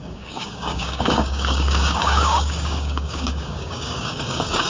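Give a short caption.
Glossy paper catalog being handled and its pages turned: irregular rustling with scattered light taps and crackles.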